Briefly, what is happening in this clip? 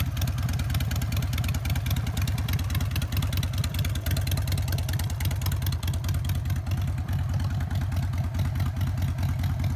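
A 2002 Harley-Davidson Sportster 883R's air-cooled 883 cc V-twin idling steadily through aftermarket short shot exhaust pipes.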